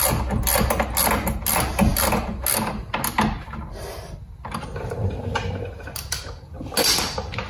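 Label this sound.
ratchet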